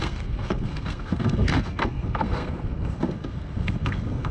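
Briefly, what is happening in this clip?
Wind buffeting the microphone, with irregular sharp clicks and knocks from a fishing rod, reel and kayak gear being handled while a hooked fish is reeled in.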